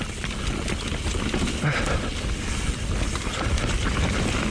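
Mountain bike rolling fast down a dirt forest singletrack: continuous tyre noise on the dirt with frequent rattles and knocks from the bike over roots and stones.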